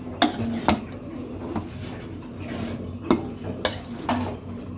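A metal spoon clinking against cookware: a handful of sharp, unevenly spaced clinks.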